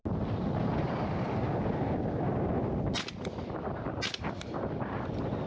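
Two shotgun shots about a second apart, each followed by a few fainter cracks, over steady wind buffeting the microphone.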